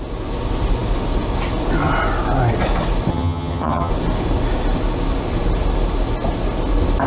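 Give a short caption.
Kitchen knife slicing carrots on a wooden cutting board.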